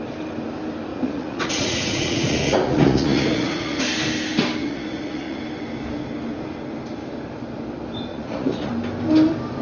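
Diesel railcar idling at a standstill, heard from the driver's cab: a steady engine hum, with two loud hisses of compressed air about one and a half and three and a half seconds in and a few clicks.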